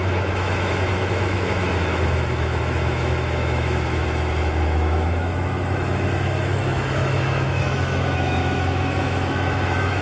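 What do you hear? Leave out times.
Liebherr R984C crawler excavator's diesel engine and hydraulics working under load while digging and loading: a deep, steady engine drone with higher tones that shift as the boom and bucket move.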